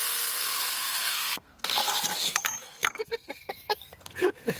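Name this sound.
power drill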